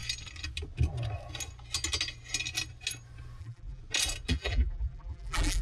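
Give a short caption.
Installation tool work: scattered sharp clicks and knocks of tools and parts being handled.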